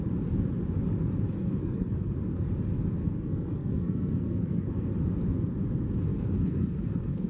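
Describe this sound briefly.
Cabin noise in an Airbus A321 at takeoff thrust.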